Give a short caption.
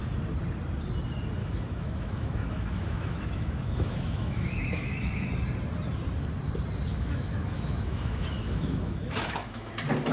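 Outdoor park ambience: a faint, steady low rumble with small birds chirping now and then.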